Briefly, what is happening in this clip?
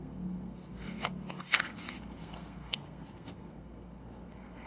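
Cardboard box and red cardboard insert handled with gloved hands: a scatter of taps, scrapes and crinkles as flaps are opened and slid.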